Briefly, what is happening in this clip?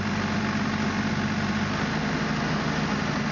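JCB backhoe loader's diesel engine running and working its hydraulic boom to lift a framed wall on a strap.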